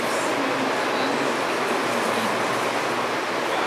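A steady, even hiss of background room noise with no distinct events.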